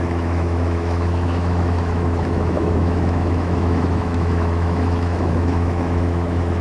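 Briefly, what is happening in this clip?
A boat motor running at a steady cruising speed, a constant low hum with no change in pitch, over the rush of wind and water.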